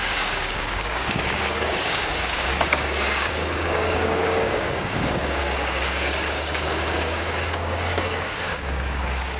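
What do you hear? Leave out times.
Tree branches and brush being cut and broken.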